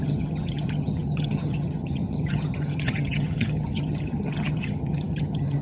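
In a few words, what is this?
water splashing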